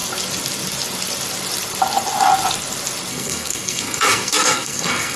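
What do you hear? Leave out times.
Oil sizzling steadily in a pan around scored boiled eggs frying in a spice masala.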